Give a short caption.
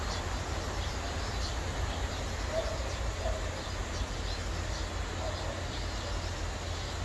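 Cicadas calling in a dense, steady chorus.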